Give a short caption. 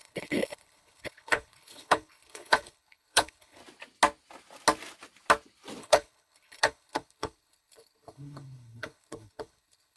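Machete chopping into a peeled wooden log.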